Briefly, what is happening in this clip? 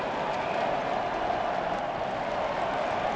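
Large arena basketball crowd: a steady, loud din of cheering, clapping and many voices.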